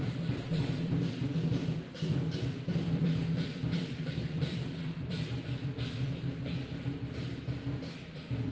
Zhongzheng District, Taipei - temple festivals
Traditional temple festivals, Through a variety of traditional performing teams, Binaural recordings, Zoom H6+ Soundman OKM II
Zhongzheng District, Taipei City, Taiwan, 16 November 2013